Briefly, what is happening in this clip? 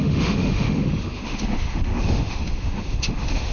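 Wind buffeting the microphone outdoors: a loud, steady rumbling rush, with a few short clicks.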